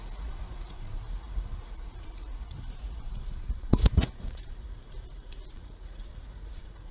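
Street ambience with a steady low rumble, heard while walking along a wet pavement, and a short clatter of several sharp clicks about four seconds in.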